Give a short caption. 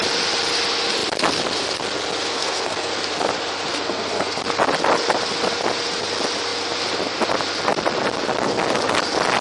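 Fishing boat running at speed: a steady engine drone under rushing wind and wake spray, with wind buffeting the microphone.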